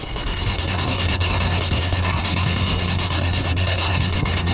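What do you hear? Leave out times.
Spirit box radio sweeping through stations: steady static hiss over a low hum, broken by faint clicks and fleeting voice-like fragments that the user captions as spirits saying "who came in?" and "really?".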